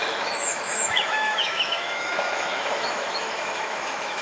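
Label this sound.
diesel train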